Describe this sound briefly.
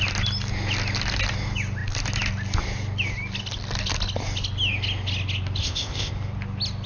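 Small birds chirping repeatedly in short, quick notes.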